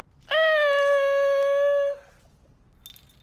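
A person's voice giving two loud held cries on one steady pitch, a short one, then a longer one of nearly two seconds.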